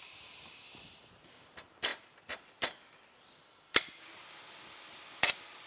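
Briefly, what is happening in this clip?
Scattered sharp clicks and knocks of plastic and metal parts being handled and pressed into place during assembly.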